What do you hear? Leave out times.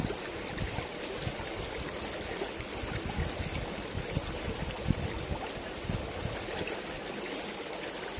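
Shallow river flowing over rocks, a steady rushing babble.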